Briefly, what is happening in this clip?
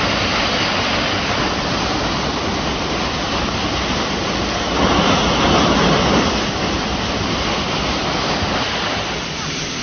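Waterfall plunging into a rocky pool.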